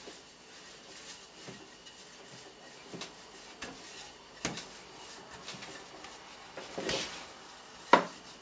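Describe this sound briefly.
Wooden rolling pin knocking against the worktop as laminated croissant dough is rolled out.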